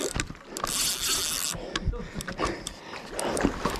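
A hooked giant trevally splashing at the water surface as it is played on rod and reel, a burst of splashing about a second in, with scattered sharp clicks and knocks of the tackle.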